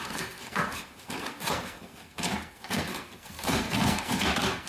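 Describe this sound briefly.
A dull scalpel blade scraping and sawing at packing tape and cardboard, with irregular scratches, knocks and cardboard rustling as the box flaps are worked. The blade is too blunt to cut the tape cleanly.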